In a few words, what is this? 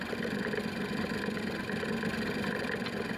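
gramophone motor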